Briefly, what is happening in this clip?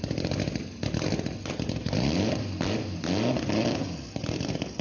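Rally car engine running rough and choppy, with rapid uneven pops and short revs.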